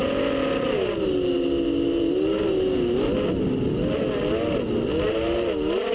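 An FPV quadcopter's brushless motors and propellers whining, heard up close from its onboard camera. The pitch dips and rises again and again as the throttle is worked through turns.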